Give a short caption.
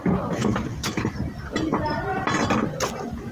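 Indistinct talking with several sharp knocks as a stone and a spare tyre are handled and set under a jacked-up car as a safety support.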